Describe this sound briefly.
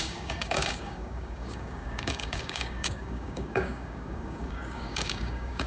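A metal fork scooping ice cream from a paper tub and tapping it onto a ceramic plate: scattered light clicks, taps and scrapes.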